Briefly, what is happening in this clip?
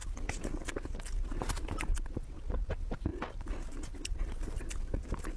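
Close-miked wet mouth sounds of eating soft mousse cake: a quick, irregular run of lip smacks and sticky chewing clicks.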